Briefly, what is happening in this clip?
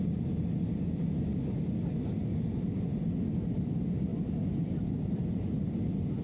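Airbus A320 airliner cabin noise in the climb after takeoff: a steady, deep drone of engines and rushing air heard from a window seat inside the cabin.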